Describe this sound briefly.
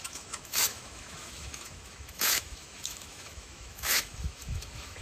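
A kitchen knife slicing through crisp leafy-green stems on a woven bamboo tray.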